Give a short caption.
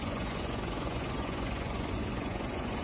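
Helicopter running on the ground close by with its rotor turning: a loud, steady engine and rotor noise with a thin high whine over it.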